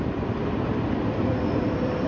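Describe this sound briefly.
Heavy machinery running steadily.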